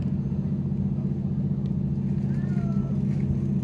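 A steady low engine hum, with a faint short sliding tone about three seconds in.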